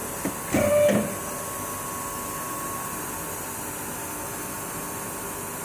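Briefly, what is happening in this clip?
Two-post car lift being lowered.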